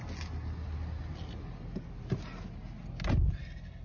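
2019 Subaru Crosstrek's flat-four engine idling steadily, then a short knock and, about three seconds in, the heavy thud of a car door shutting. The sound is muffled afterwards.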